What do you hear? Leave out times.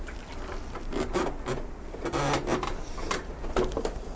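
Gloved hands working around a motorcycle's propped-up fuel tank and bodywork: soft rubbing and scraping with scattered light clicks and knocks of handled plastic and metal parts.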